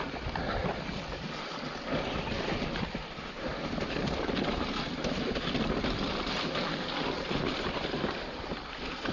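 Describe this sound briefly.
Electric mountain bike rolling fast down a muddy trail: tyres running through wet mud and puddles, the bike rattling over the rough ground, and wind on the microphone.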